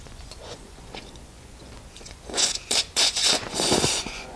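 A person eating soupy instant noodles: faint chewing, then from about halfway through a quick series of loud, wet slurps of noodles and broth, the last one longer.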